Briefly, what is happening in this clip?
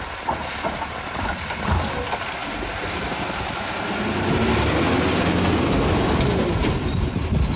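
Side-loading garbage truck driving up and stopping.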